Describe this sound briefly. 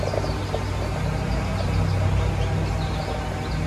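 Outdoor ambience.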